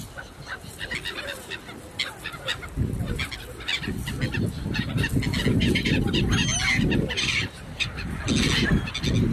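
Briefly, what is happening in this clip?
Gulls and mute swans calling together in a crowded flock at the water's edge, many short calls overlapping throughout.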